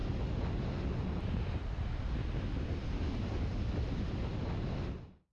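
Wind buffeting a GoPro camera's microphone, with a heavy low rumble over the rush of breaking ocean surf. It fades out quickly near the end.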